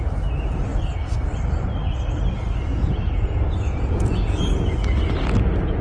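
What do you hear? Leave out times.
Outdoor garden ambience: a steady low rumble under small birds.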